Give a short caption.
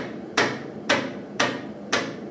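Steady hammering on a hot die key being driven into a power hammer's die dovetail.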